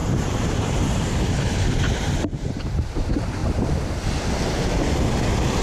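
Wind buffeting the camera microphone over small waves washing up on a sandy beach.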